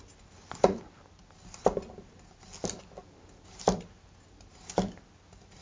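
A long serrated slicing knife cutting through potato and striking the cutting board about once a second, each stroke short and light.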